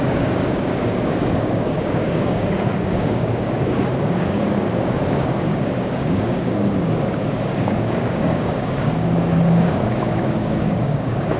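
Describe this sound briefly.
Boat engines running with their pitch wandering up and down, over the wash of breaking waves and wind buffeting the microphone.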